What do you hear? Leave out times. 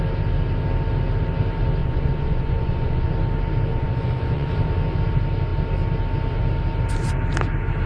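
Volvo EC480D excavator's diesel engine running steadily, heard from inside the cab.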